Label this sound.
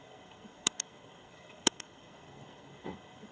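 mouse click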